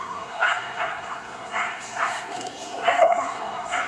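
A dog barking and yipping in short, separate calls, about five in all, the sharpest and loudest a little past two and a half seconds in.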